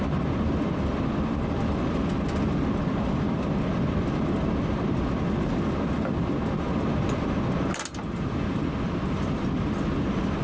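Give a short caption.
Steady road noise of a car driving at motorway speed: tyre noise and engine running evenly.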